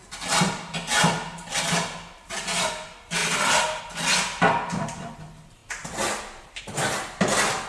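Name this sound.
trowel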